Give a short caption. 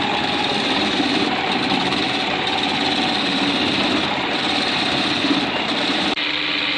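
Electric drill driving an improvised wood-turning lathe, running steadily while a flat steel scraper cuts into the spinning wooden leg.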